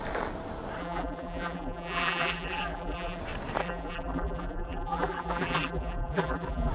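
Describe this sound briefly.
Footsteps crunching in snow at a walking pace, over a low rumble of wind on the microphone.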